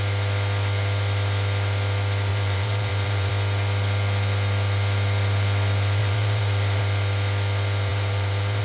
Close up recording of a humming electrical substation transformer box. Recorded with ZOOM H5.
Kauno rajono savivaldybė, Kauno apskritis, Lietuva